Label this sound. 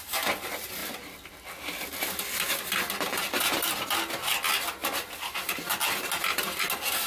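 wire brush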